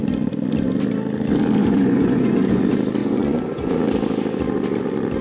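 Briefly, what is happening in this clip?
Traxxas TRX-4 RC crawler's electric motor and geared drivetrain buzzing as it crawls over loose dirt clods, with some clatter from the tires and dirt.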